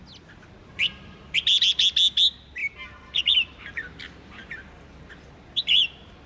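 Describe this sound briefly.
Red-whiskered bulbul singing.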